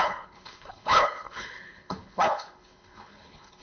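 A dog barking three times, about a second apart, each bark short and loud.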